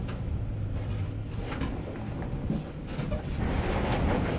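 A second-generation Toyota Tacoma's engine working as the truck crawls up a slickrock ledge, heavily masked by wind buffeting the microphone. The noise grows louder for a second or so about four seconds in.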